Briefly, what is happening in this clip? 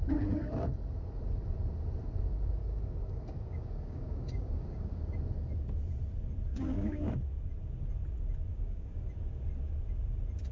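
Steady low rumble inside a car's cabin while driving on wet roads.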